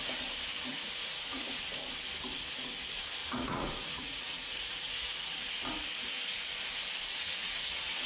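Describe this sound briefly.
Food sizzling in a hot wok as it is stir-fried, with a cooking utensil repeatedly scraping and knocking against the pan, a few knocks louder than the rest.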